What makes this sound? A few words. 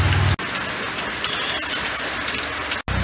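ladle and wok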